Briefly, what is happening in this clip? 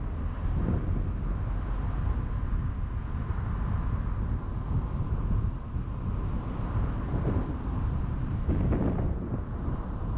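Wind buffeting the microphone of a camera mounted on the roof of a moving car, over the steady rumble of the car's road and tyre noise.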